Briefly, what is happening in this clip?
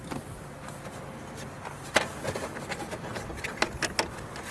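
Toyota RAV4's plastic radiator support cover being worked loose from its push-pin clips and lifted off: scattered plastic clicks and rattles.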